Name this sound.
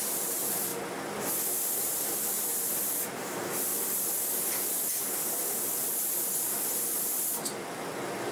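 spray gun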